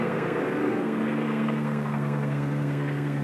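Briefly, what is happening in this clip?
Bell 47 helicopter running as it comes down and sets down, a steady engine and rotor noise, with low sustained tones that shift in pitch a few times.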